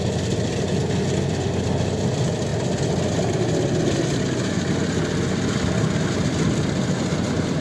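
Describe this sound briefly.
Kubota DC-70 rice combine harvester running steadily under load while it cuts and threshes standing rice: a constant diesel engine hum with the noise of the cutter bar and threshing drum mixed in.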